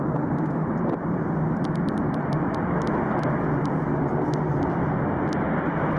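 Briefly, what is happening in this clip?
Rockwell B-1B Lancer's four afterburning turbofan engines running at full afterburner through the takeoff roll and climb-out: a loud, steady jet roar.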